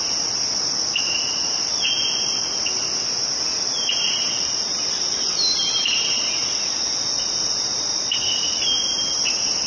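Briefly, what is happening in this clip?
Crickets chirping: a steady high trill.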